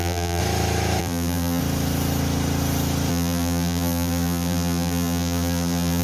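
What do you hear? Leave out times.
Pressure washer running steadily while its wand sprays a wall.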